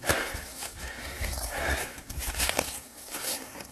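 A hiker's footsteps on dry leaf litter, with irregular crunches and rustles at an uneven pace.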